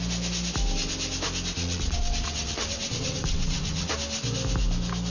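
A shoe-cleaning brush scrubbing the clear rubber outsole of a Nike Air Force 1 sneaker in quick back-and-forth strokes, a rapid rhythmic rasping.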